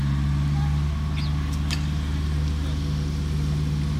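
Steady low motor drone, with a couple of faint clicks about one and a half seconds in.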